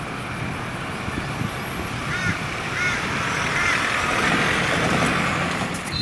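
Wind buffeting the microphone over a steady outdoor hiss, with a bird calling a few short notes about two and a half seconds in and high chirps starting near the end.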